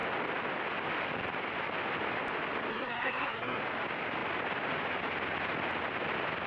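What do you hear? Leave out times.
Steady cockpit noise of a Diamond DA40 in flight: engine and airflow blending into an even rush with no distinct beat or change.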